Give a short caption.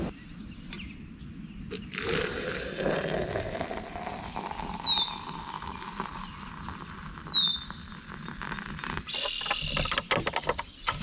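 Handling of a camp stove and metal cookware.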